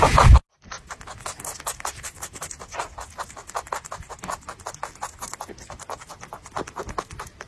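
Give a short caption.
Rabbit chewing a piece of crisp green vegetable close to the microphone: fast, soft crunching clicks.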